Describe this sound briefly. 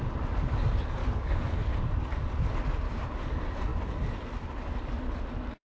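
Steady riding noise from a bike moving down a dirt road: wind rushing over the microphone with the rumble of wide mountain-bike tyres rolling on the gravel.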